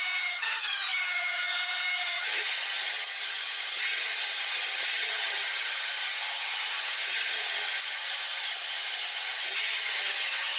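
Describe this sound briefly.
Metal bar clamps clicking and knocking as they are loosened and lifted off glued-up pine panels.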